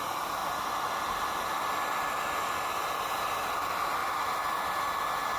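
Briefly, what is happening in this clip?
Electric heat gun running steadily, its fan blowing hot air onto black plastic bumper trim to melt-glaze the faded surface back to a shine.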